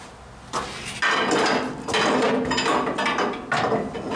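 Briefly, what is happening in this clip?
Hand crank being put on and turned to roll a Ford 800 tractor engine over slowly, with metal clanking and scraping in two spells.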